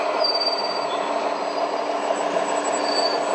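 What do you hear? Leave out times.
Radio-controlled scale trucks and a model wheeled excavator running, giving a steady engine-like drone with held tones. A few short high beeps and hisses come over it.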